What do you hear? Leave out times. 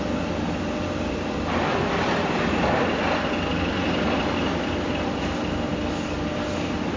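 Steady drone of ships' diesel engines and machinery, with the tug working alongside.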